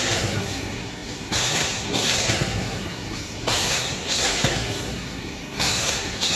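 Multihead weigher and collar-type vertical pouch packaging machine running, with a sharp hissing burst about every two seconds over a steady low mechanical rumble, one burst for each repeat of the packing cycle.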